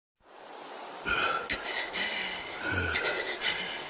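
Heavy breathing and short gasps from the anime fighters after a brief total silence, with a few sharp clicks in between.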